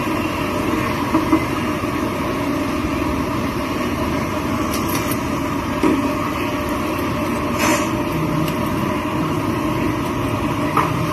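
Breadcrumb-coated vegetable cutlets deep-frying in a kadai of hot oil, a steady sizzle, with a few light taps of a steel ladle against the pan as they are turned.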